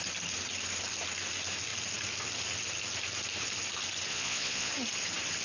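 Steady rain falling in a thunderstorm: an even, constant hiss with scattered faint drop ticks.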